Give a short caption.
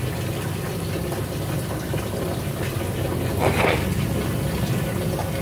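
A few brief rustles and scrapes of coarse coconut-husk potting medium and charcoal being pressed by hand into a clay orchid pot.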